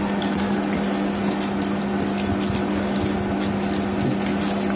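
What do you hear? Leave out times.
Eating by hand from a steel plate: scattered soft clicks and taps of fingers on the metal plate and mouth sounds of chewing, over a steady low hum.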